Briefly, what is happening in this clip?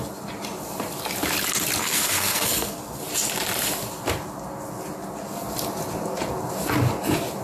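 Sponges squeezed and pressed in a plastic tub of soapy water: clusters of wet squelches, with hissing spells of water streaming out of the sponges in between.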